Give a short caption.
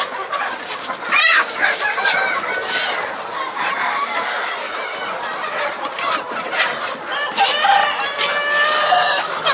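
A large flock of hens and roosters clucking and squawking over one another without pause, with a rooster crowing.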